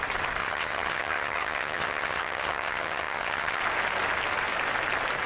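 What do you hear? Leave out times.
Large audience applauding.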